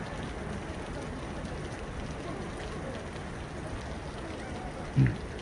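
Steady rain falling, an even hiss, with a single dull thump about four and a half seconds in.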